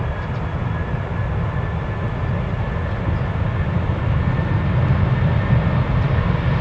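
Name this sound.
jet airliner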